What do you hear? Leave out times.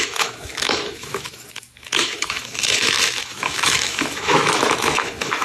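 Homemade gym chalk being crushed and crumbled in the hands, a crunchy medium texture. The crunches come in irregular clusters with short pauses between squeezes.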